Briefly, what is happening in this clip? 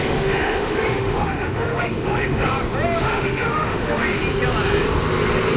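Several IMCA stock car engines running steadily at low revs as the cars roll slowly around the dirt track, with voices faintly over them.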